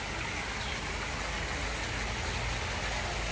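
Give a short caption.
Water pouring from several wall spouts into a koi pond, a steady splashing and rushing.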